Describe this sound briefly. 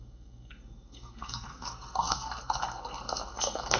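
Water poured from an enamel coffee pot into a glass measuring cup.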